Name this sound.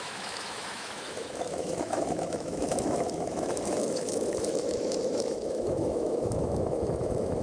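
longboard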